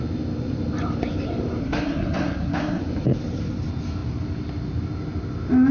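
Hushed whispering over a steady low hum, with one sharp knock about three seconds in.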